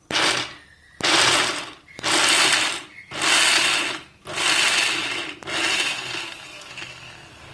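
Small electric mixer grinder run in about six short pulses of roughly a second each, grinding peanuts with garlic, ginger and green chillies into a coarse masala paste.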